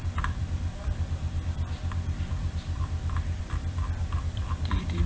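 A loud steady low hum with faint, scattered clicks of a mouse scroll wheel turning through a list.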